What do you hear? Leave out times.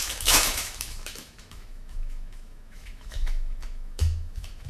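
Foil trading-card pack wrappers crinkling and tearing as packs are handled and opened by hand, in two spells of rustling.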